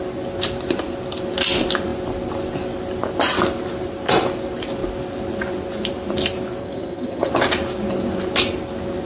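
Close-up eating sounds of soft durian flesh being eaten by hand off the seed: scattered wet mouth clicks and smacks, the loudest about one and a half seconds in and again around three and a half seconds in.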